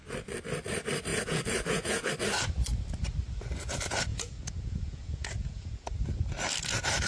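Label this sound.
scraping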